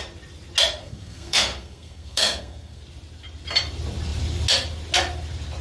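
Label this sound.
hammer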